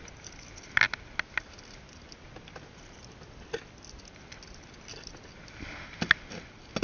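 Scattered light clicks and small knocks from hands handling a fishing rod and lure: a few about a second in, single ones later, and a short cluster near the end.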